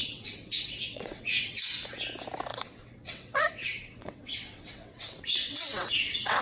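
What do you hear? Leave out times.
Budgerigar chattering close up: a rapid, uneven run of short chirps, clicks and scratchy notes.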